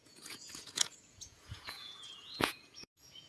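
Forest ambience with small birds chirping in short high calls, broken by two sharp clicks or snaps, about a half and two seconds in.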